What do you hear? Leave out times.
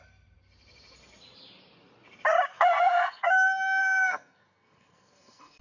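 Roosters crowing.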